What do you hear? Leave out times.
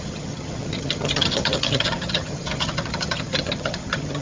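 Computer keyboard typing: irregular spurts of key clicks with short pauses between them, over a faint steady low hum.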